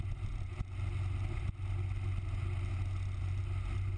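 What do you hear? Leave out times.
Yamaha R1 sport bike's inline-four engine running at a steady cruise, its low drone mixed with wind and road noise. The level holds steady apart from a few brief dips.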